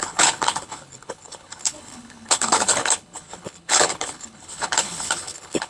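Plastic cosmetics packaging and lip gloss tubes being handled: irregular crinkling and rustling with sharp plastic clicks, in several bursts with short pauses between.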